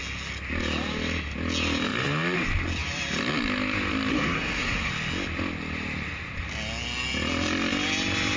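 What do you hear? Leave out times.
Motocross dirt bike engine revving hard and backing off again and again while riding the track, its pitch climbing and dropping with throttle and gear changes, over steady wind noise.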